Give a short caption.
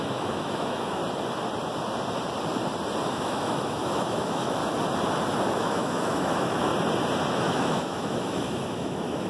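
Ocean surf breaking and washing up onto a sandy beach.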